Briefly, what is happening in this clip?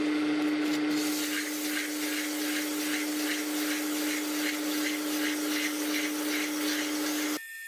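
Electric power tools running in several edited takes.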